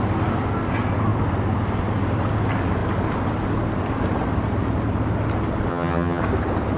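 A boat's engine running steadily, a constant low hum over an even rushing noise.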